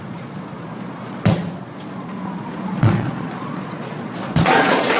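Sledgehammer striking a large rubber tractor tyre in a steady rhythm, four heavy thuds about a second and a half apart. A short rush of noise follows the last strike.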